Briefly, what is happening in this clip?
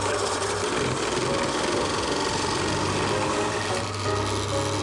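Chiba Kogyosho Super Oroshi electric high-speed grater running, with a white root pressed into its spinning grating drum: a steady motor hum under a wet rasping grind.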